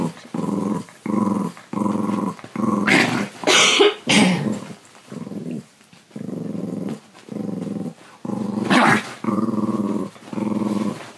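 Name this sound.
dog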